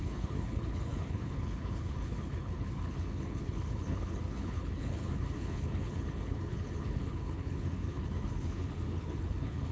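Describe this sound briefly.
Steady low rumble of engine and tyre noise heard inside a vehicle cruising at highway speed.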